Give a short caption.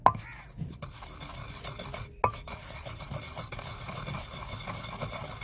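Pestle crushing and grinding dry spices (dried red chillies with ground coriander, cumin, turmeric and chilli powder) in a stone mortar.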